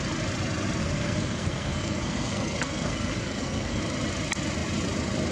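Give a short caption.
Steady outdoor background noise, even in level throughout, with a few faint clicks and no monkey calls.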